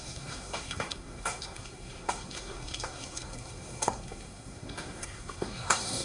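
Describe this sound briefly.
A metal fork clinking and scraping against a ceramic plate during a meal, in scattered, irregular light clicks.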